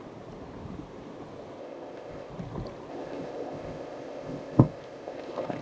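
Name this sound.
kayak paddle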